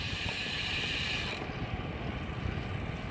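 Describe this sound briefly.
Tyre and wind noise of a road bike rolling on asphalt, heard from a camera mounted on the bike. There are two stretches of rear freehub ticking as the rider coasts.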